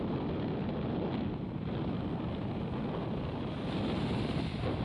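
Strong wind buffeting the microphone over the rush of breaking surf on a rough sea, steady throughout.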